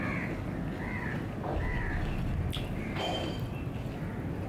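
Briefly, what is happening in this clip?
Close-up eating sounds of a man eating chicken khichuri with his fingers.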